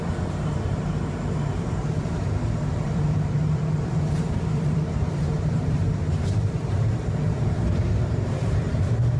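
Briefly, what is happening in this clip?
Onboard running noise of a Bombardier Innovia APM 100 rubber-tyred people mover: a steady low rumble of the tyres on the guideway.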